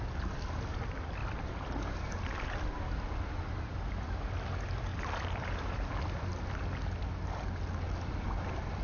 左岸八里碼頭, New Taipei City - Standing on the wave
Bali District, 左岸八里碼頭, 1 July